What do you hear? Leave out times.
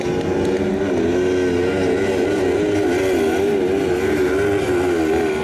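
Kart cross buggies' 500 cc motorcycle engines revving up and down as they race round a dirt track, several engines overlapping, their pitch rising and falling with each throttle change.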